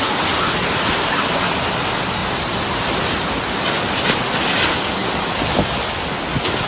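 Heavy rain pouring down onto a wet street, a steady even hiss, with a few brief sharp ticks in the second half.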